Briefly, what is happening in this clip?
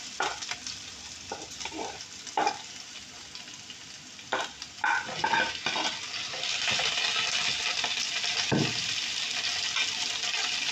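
Food frying and sizzling in a frying pan on a gas burner, with a wooden spatula scraping and tapping against the pan as it is stirred.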